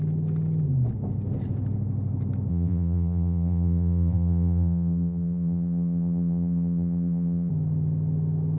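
Car engine and road noise heard from inside the cabin. The engine note drops about half a second in as the car slows for a turn, then climbs again around four and a half seconds in as it speeds back up and holds steady.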